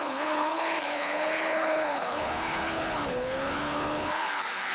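Racing motorcycle engines revving at a drag-race start line: a Red Bull KTM MotoGP bike and a supercharged Suzuki Hayabusa. Their engine notes blip up and down repeatedly, over the rush of the supercharged bike's wheelspinning rear tyre.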